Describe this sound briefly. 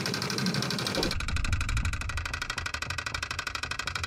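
Hong Kong MTR escalator's rapid, regular mechanical clicking. It is first picked up through an air microphone along with the hiss of the station.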